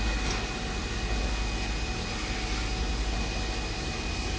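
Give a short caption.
Streamlined C38-class steam locomotive 3801 standing at the platform with steam up: a steady hiss over a low rumble, with a thin steady whine.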